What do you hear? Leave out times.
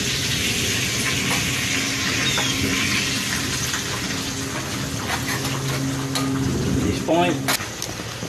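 Steady rain mixed with food sizzling in a frying pan on a Firebox camp stove, a continuous even hiss.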